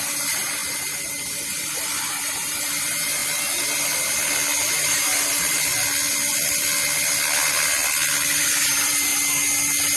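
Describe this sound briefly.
KDS Agile 5.5 electric radio-controlled helicopter in flight: a steady whine from its motor and rotors.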